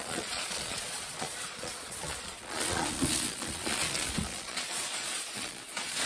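Unpacking: a plastic bag wrapping a water jug crinkling and rustling, with cardboard box flaps rubbing, as the wrapped jug is pulled out of its box.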